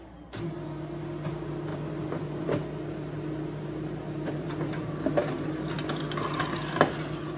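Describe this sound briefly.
Colour laser copier running a single copy.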